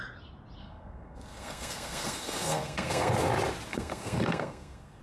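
Rustling and shuffling with a couple of small clicks or knocks, then a short breathy sigh near the end.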